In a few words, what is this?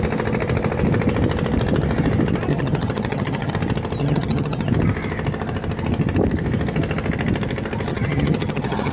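engine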